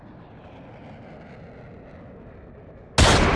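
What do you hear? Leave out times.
A steady, even rumble.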